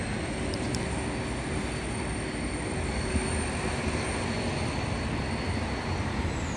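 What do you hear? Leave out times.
Outdoor town background: a steady low rumble.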